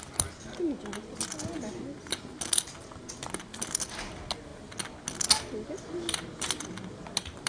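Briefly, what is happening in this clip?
Poker chips clicking as players handle their chip stacks at the table: a run of light, irregular clicks, some sharper than others.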